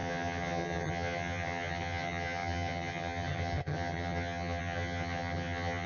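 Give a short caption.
Steady machine drone.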